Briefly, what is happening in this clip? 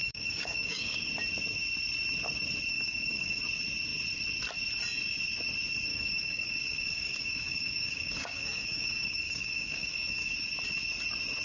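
Steady, high-pitched chorus of insects, unbroken throughout, with scattered sharp clicks and knocks over it.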